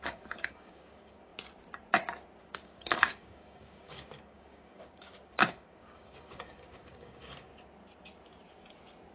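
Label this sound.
biscuits breaking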